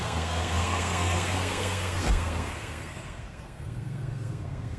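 Street traffic: a heavy road vehicle's engine rumbling low and steady, with one sharp knock about two seconds in. The rumble eases off a second later.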